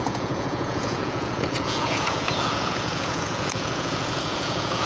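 Honda Forza 300 scooter's single-cylinder engine idling steadily while the scooter stands still.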